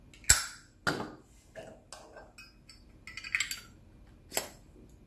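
Metal Zippo-style lighter case and insert clicking and clinking as the insert is pulled out of one case and pushed into another: about half a dozen sharp clicks with small rattles between them, the loudest about half a second in and again near the end.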